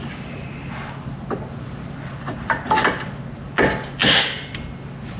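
Sharp clacks of hard parts knocking together as a new brake pad is worked into a rear brake caliper. There are two lighter clacks at about three seconds in, then two louder ones close together around four seconds in.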